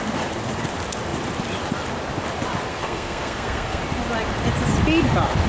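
Dull hoofbeats of a horse cantering on a sand arena.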